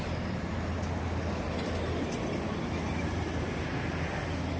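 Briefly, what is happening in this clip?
Steady road traffic, with cars and motorbikes passing on the roadway close by.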